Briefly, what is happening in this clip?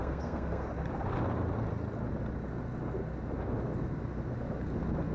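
Honda automatic scooter's engine running with a steady low hum as it rides along, with road and wind noise swelling a few times.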